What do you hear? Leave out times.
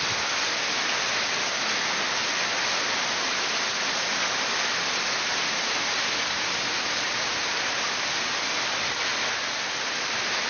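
Heavy rain mixed with hail falling steadily onto a wet tiled floor: a dense, even hiss with no let-up.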